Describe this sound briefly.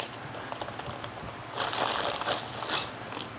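Small knife slitting open a plastic bag of nuts and bolts.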